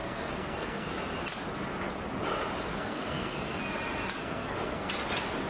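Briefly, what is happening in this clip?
Car assembly-line noise: a steady machinery rumble with scattered short metallic clicks and knocks.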